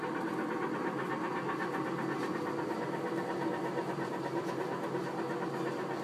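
Kiddie tractor ride car's drive running steadily as it travels along its track.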